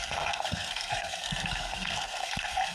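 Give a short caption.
Underwater reef sound heard through an action-camera housing.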